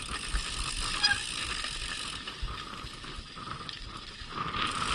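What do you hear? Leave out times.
Mountain bike rolling over a sandy, rutted dirt track: continuous tyre noise on the loose surface, with the bike's chain and parts rattling over the bumps.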